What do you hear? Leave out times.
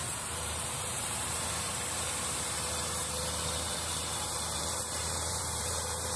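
Diesel tractor engines running steadily under heavy load.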